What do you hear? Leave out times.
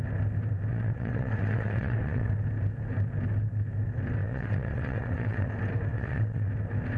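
Steady low rumble and hum of a bicycle ridden along a road, picked up through a bike-mounted camera, with scattered small knocks from bumps in the road surface.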